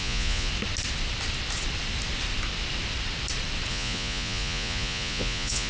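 About half a dozen faint, irregular clicks of a stylus tapping and writing on a touchscreen, over a low steady hum.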